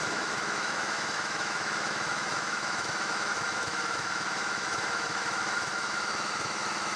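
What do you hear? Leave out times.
The engine of a 1968 Stothert and Pitt W28 Mk 1 roller, up on blocks, running steadily.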